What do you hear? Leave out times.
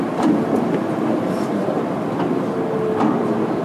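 Running sound inside a JR 103-1500 series electric motor car, with the MT55 traction motors' whine falling slowly in pitch as the train slows.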